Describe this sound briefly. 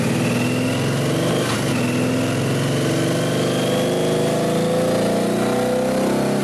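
Harley-Davidson VRSCDX Night Rod Special's 1130 cc V-twin running hard on a motorcycle dyno through loud exhausts.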